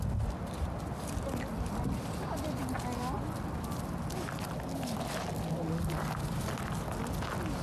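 Raccoon dogs moving about on gravel: scattered clicks and scuffs of paws on the stones, with a loud knock just at the start. Faint wavering voice-like sounds come and go in the middle.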